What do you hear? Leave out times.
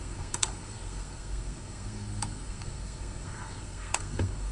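Computer keyboard keys clicking now and then: a handful of separate presses spread out, over a low steady hum.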